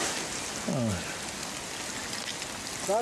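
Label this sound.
voice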